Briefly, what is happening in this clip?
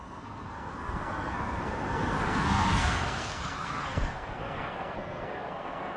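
A vehicle passing by on the highway.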